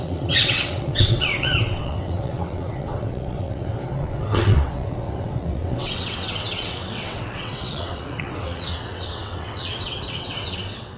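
Tropical countryside ambience: birds chirping and calling in short runs over a steady high insect whine, busier in the second half and fading out at the end.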